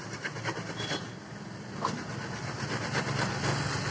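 Plastic oil containers being handled while engine oil pours into a funnel: crinkling and rubbing of plastic, with one sharp click about two seconds in.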